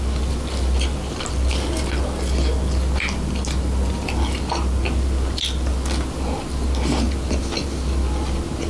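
Close-miked chewing of a mouthful of fried rice, with scattered small wet mouth clicks and two sharper clicks about three and five seconds in, over a steady low hum.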